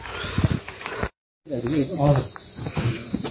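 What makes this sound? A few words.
ambience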